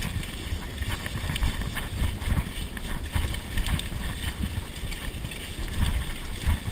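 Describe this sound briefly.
Mountain bike riding over a bumpy dirt trail: a low, uneven rumble of wind and tyre noise on the camera microphone, with irregular knocks and rattles from the bike.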